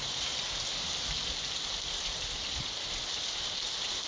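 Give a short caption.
Heavy rain pouring steadily, a dense even hiss of drops falling on the ground, road and trees.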